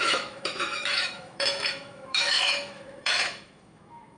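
A metal ladle scraping and knocking against a metal vessel in about five short strokes, as boiled chickpeas and whole moong beans are scraped into a pan of curry; the strokes stop about three and a half seconds in.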